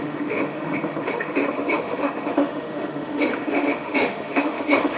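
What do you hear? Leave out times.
Raw potato being peeled one-handed against a kitchen knife fixed upright in a wooden peeling board.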